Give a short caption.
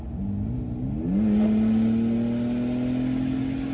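Ford Taurus SHO's twin-turbo V6, with its cat-back exhaust deleted, heard from inside the cabin under hard acceleration.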